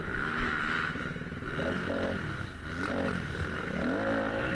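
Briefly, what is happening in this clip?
Motocross bike engine heard from on board, its pitch rising and falling over and over as the throttle is opened and shut around a dirt track, with several loud bursts of acceleration.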